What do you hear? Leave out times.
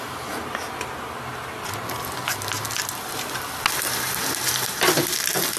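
Mushrooms frying in a tiny metal pan on a working miniature stove, with a wooden spatula scraping and tapping the pan as they are stirred.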